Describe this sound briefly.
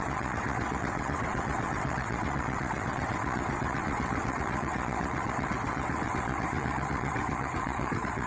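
18 HP diesel engine running steadily under load, driving a water pump through a long shaft, with a rapid, even firing beat.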